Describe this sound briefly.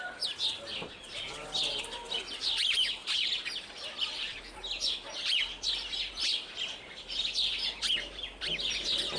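Many small birds chirping and twittering in a dense, continuous chorus, with a few lower-pitched animal calls now and then, fitting hens clucking.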